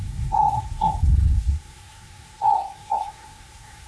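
A dove cooing a two-note call, a longer note then a shorter one, twice about two seconds apart. A low rumble sounds under the first call and dies away before the second.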